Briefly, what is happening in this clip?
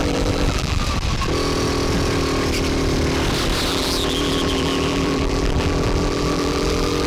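A rental go-kart's engine running hard at racing speed, heard from on board.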